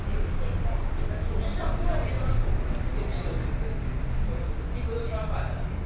內湖區港富里, Taipei City - In the convenience store
In the convenience store
Binaural recordings
Taipei City, Taiwan, 19 March, 20:56